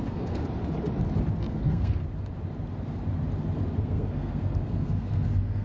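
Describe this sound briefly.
Car cabin noise while driving in the rain: a steady low rumble of the engine and tyres on the wet road, with scattered light ticks of raindrops on the car.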